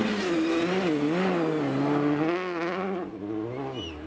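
Citroën DS3 rally car's engine revving hard as it slides through a snowy corner, the revs rising and falling as the throttle is worked, then easing off about three seconds in.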